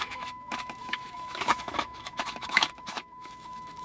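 Handling noise: irregular crackles, rustles and light taps of a cardboard parts box and plastic packaging turned over in the hand, with a faint steady high tone running underneath.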